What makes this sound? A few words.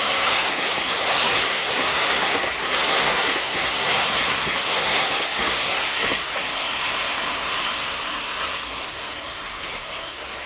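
freight train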